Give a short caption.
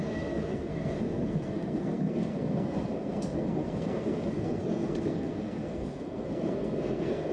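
Stockholm Metro C14 subway car running at speed, heard from inside the car: a steady rumble of wheels on rail.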